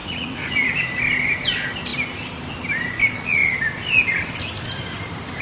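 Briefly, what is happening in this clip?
Outdoor chorus of small birds chirping and twittering in many short, overlapping calls.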